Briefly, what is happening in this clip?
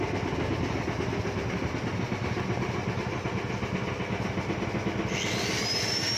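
An engine runs with a fast, even pulse.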